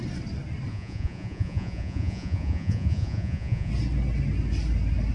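A low, steady rumble that grows louder about halfway through.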